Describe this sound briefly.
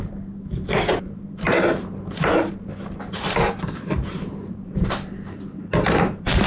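Kitchen knife chopping a red onion on a wooden cutting board.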